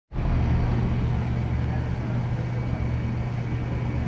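A steady, low mechanical hum or rumble that sets in a moment after the start and holds even.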